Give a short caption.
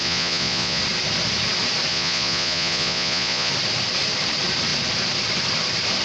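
Steady, even rush of running spring water.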